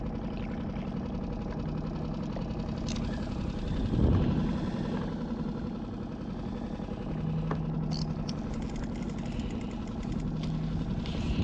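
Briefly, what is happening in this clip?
Small outboard motor on a solo skiff running steadily in gear at low trolling speed.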